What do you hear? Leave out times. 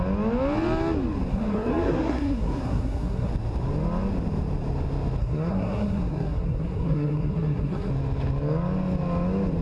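Yamaha Apex snowmobile's four-stroke four-cylinder engine running under way, its pitch rising and falling again and again with the throttle.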